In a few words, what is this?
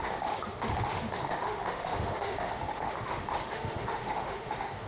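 horse hooves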